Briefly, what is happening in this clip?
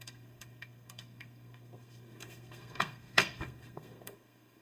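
Clicks and knocks from the plastic case of a Channel Master DVR+ being handled as its covers are pressed into line.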